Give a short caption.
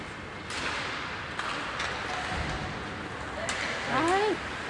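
Ice rink ambience during an ice hockey game: spectators talking in the background, with occasional knocks from sticks, the puck and the boards.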